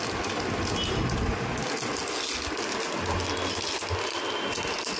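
Plastic biscuit packet crinkling and crackling in irregular bursts as it is handled and a rabbit pushes its head into it.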